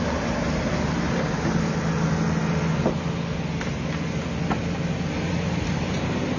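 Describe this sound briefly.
Crawler bulldozer's diesel engine running steadily as the machine works.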